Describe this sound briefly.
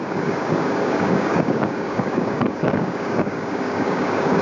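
MB-trac 1100 turbo tractor under way, heard from inside the cab: a steady diesel drone with dense rattling and clattering of the cab over it.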